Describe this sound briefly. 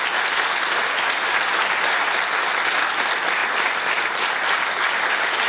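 Large audience applauding steadily, a dense, even clapping that neither builds nor fades.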